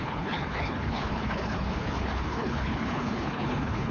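Street traffic running steadily, with a constant low engine hum and a few faint voices of people nearby.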